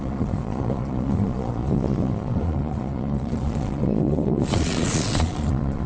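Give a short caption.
Wind buffeting the microphone over choppy water on an open boat, a steady rumble.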